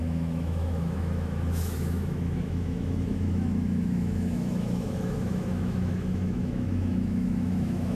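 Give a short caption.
Grand Central Class 221 Super Voyager diesel-electric unit pulling away from the platform.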